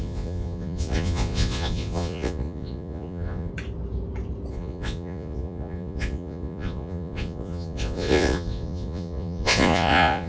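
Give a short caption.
A man chewing and eating close to the microphone: steady wet chewing and lip smacking made of many small clicks.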